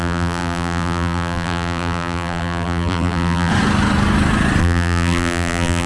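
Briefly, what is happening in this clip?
Street traffic noise.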